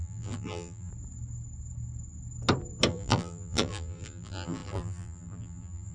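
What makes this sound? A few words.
hood latch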